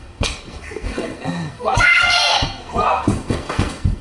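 A toddler's high-pitched vocalising about halfway through, among a few sharp slaps and knocks.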